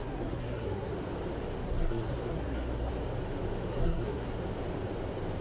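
Steady low hum and hiss of room noise on the live cam's microphone, with two brief low thumps about one and a half and three and a half seconds in.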